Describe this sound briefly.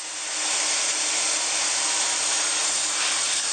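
CNC oxy-fuel cutting torch: a steady hum of several fixed tones.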